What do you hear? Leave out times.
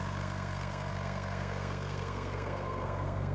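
Nuffield tractor's engine running steadily under way, first heard from on the tractor itself.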